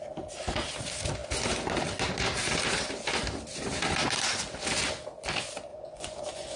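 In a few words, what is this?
paper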